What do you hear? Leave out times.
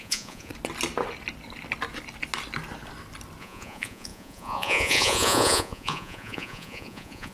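Close-miked eating of beef short rib soup with rice.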